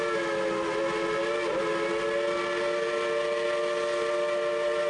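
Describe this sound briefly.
Shay geared steam locomotive blowing its chime whistle in long blasts, a chord of several notes.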